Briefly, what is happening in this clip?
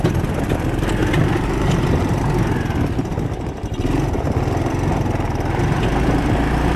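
Small Honda off-road machine's engine running while being ridden across lake ice.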